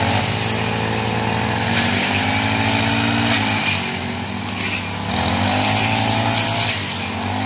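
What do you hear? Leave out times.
Backpack brush cutter's engine running and revving up and down again and again as it cuts through grass and undergrowth, with scattered sharp ticks of debris striking.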